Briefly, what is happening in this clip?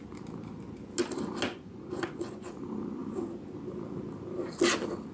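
Kitten purring steadily, with a few sharp taps over it.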